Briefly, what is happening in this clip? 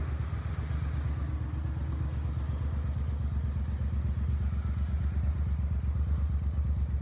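Triumph Thruxton R 1200's 1200 cc parallel-twin engine idling steadily, a deep even exhaust note with no revs.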